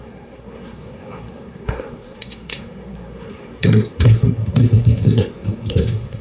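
Irregular clicks and knocks of a plastic 3D-printed motor mount being handled while a precision screwdriver turns a small screw into its metal bracket. A few clicks come about two seconds in, and the clicking gets busier from about four seconds.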